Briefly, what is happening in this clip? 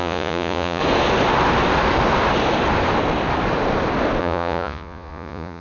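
Wind rushing over the microphone of a camera on a vehicle moving along a road.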